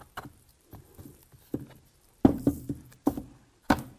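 A glitter-coated stretched canvas bumped against a tabletop to knock loose glitter down its face: a few light taps, then three louder knocks in the second half.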